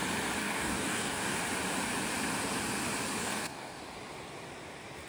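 Water pouring over a low concrete dam, a loud steady rush of whitewater. About three and a half seconds in it drops suddenly to a quieter, more distant rush.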